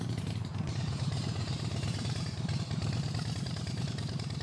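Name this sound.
motorcycle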